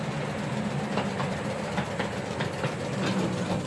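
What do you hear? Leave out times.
A small engine idling with a fast, even beat.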